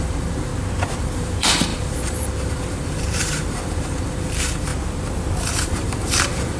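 Hands working the foam insert of a small Elephant E090 hard plastic case: one sharp knock about one and a half seconds in, then soft, scattered rustles of fingers pressing and picking at the foam.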